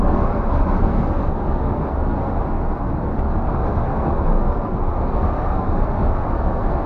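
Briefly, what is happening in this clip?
Scania coach cruising on a highway, heard from the driver's cab: a steady diesel engine drone mixed with tyre and road noise, heaviest in the low end.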